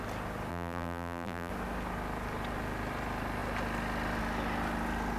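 Steady rumble of distant city traffic, growing slightly louder toward the end, with a few faint clicks.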